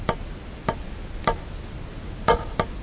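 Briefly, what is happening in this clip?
Wooden drumsticks striking a practice pad.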